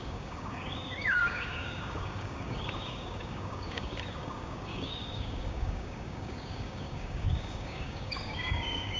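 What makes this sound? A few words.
bird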